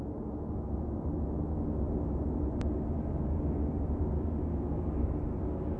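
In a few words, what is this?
drone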